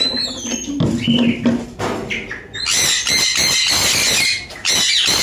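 A few knocks and clicks of a wooden nest box door being handled. Then, from about halfway, conures screeching harshly and loudly in two long stretches, with a short break just before the end.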